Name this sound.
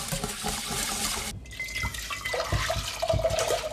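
kitchen sink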